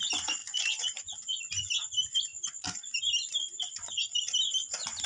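A group of baby chicks cheeping constantly in short, high peeps while they eat from a hand, with scattered light taps and clicks and one sharper click about three seconds in.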